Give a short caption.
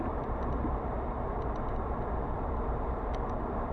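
Steady road and engine noise of a car driving at speed, heard from inside the cabin.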